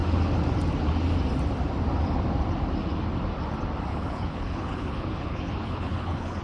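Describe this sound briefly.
Engine noise from a nearby vehicle.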